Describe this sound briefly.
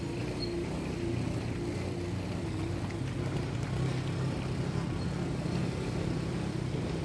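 A motor vehicle's engine running steadily at an even speed.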